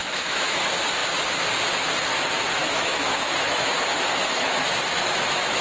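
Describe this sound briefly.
Steady, even rushing din of O scale model trains running on the layout's track.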